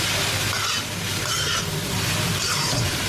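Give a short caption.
Fried rice being stir-fried in a wok: a metal spatula scraping and tossing the rice against the pan in quick, irregular strokes over a steady sizzle.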